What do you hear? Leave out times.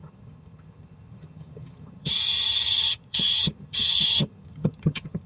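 Transformer-powered welding tool with copper electrodes buzzing in three short bursts.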